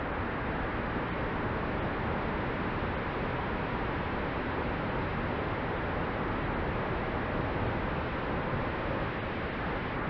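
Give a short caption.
Airflow rushing over a camera mounted on an E-flite 1.2 m F4U Corsair electric RC plane in flight, with the electric motor and four-blade propeller a faint steady tone under the wind.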